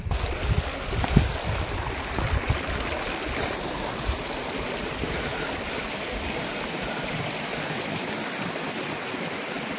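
Running river water, a steady rushing. There are a few low thumps in the first few seconds.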